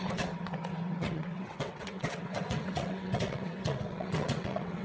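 Popcorn kernels popping in a microwave oven: irregular sharp pops, a few a second, over the oven's steady low hum.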